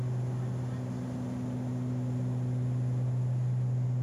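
Airliner cabin noise in flight: the engines' deep, steady hum under a constant rush of air noise.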